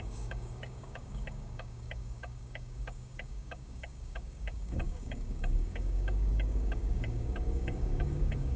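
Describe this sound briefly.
A car's turn-signal indicator ticking in a quick, even rhythm.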